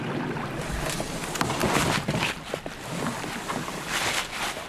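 Leaves and branches rustling and scraping close by, a run of irregular swishes.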